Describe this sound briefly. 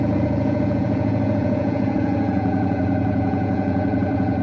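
Suzuki V-Strom 650's V-twin engine idling steadily just after starting.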